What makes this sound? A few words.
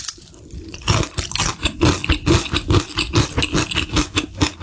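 chewing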